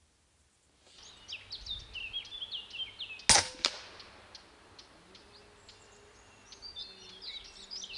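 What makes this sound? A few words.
air rifle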